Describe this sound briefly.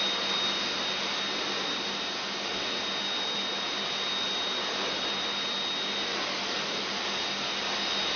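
High-velocity pet dryer blowing air through its hose and nozzle.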